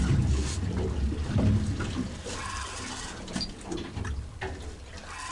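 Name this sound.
water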